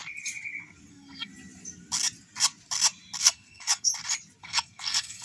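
Hand-fed lovebird chick feeding from a syringe. After a short squeak, it makes a rapid run of raspy begging and gulping sounds, three or four a second, from about one and a half seconds in. This is the eager pumping of a hungry chick taking porridge.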